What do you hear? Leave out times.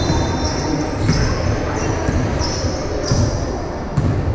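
Basketball game on a hard gym court: the ball thudding on the floor and sneakers squeaking in repeated short, high chirps as players move, echoing in the hall.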